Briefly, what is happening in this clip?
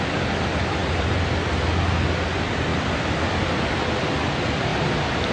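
Steady, even outdoor hiss with no distinct events.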